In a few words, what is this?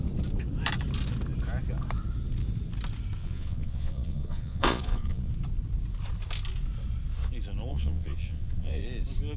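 fish splashing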